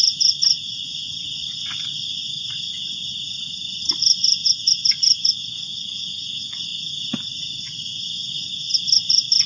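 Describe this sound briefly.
Night-time insect chorus: a steady high-pitched trill.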